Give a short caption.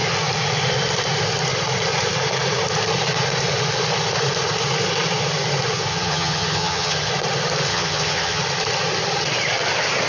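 Steady rain falling on forest leaves: a constant hiss with scattered sharp drips striking close by.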